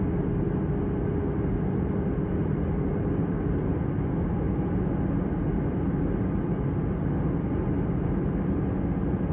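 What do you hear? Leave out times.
Steady cabin noise inside an Airbus A321 on descent, heard from a window seat over the wing: a continuous low rumble of engines and airflow.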